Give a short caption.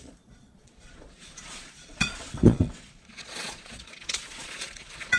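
Metal parts being handled and set down on a workbench: a string of clinks and knocks as cast-aluminium intake runners and small fittings are moved about.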